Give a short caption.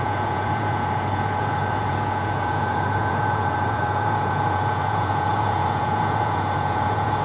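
BGA rework station running its hot-air heater blowers while heating the GPU chip: a steady fan hiss with a constant whine and a low hum.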